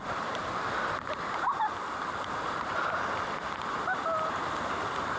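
Steady rush of floodwater running through a grassy ravine, with raindrops ticking sharply on the camera housing now and then. A few brief, faint voice sounds come about one and a half seconds in and again near the end.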